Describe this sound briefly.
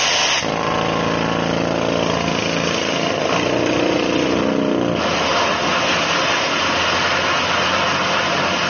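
A truck-mounted water well drilling rig's diesel engine running steadily.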